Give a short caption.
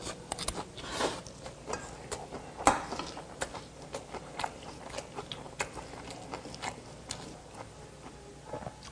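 Close-up chewing and crunching of a mouthful of beef tartare bibimbap with crisp raw vegetables. A metal spoon clinks in a stainless steel bowl, with a few sharper clicks scattered through.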